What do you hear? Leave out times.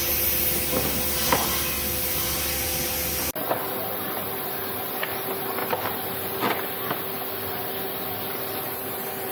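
Woodworking-shop noise: a steady machine hum and scattered knocks of wooden parts.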